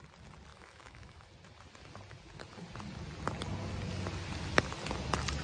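Light rain falling on wet pavement, with a few sharp drip-like ticks and footsteps on the wet asphalt; it grows louder from about halfway.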